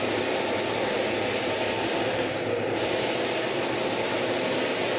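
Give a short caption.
Electric floor sanding machine running steadily as it sands a wooden floor: a continuous motor noise with a grinding hiss.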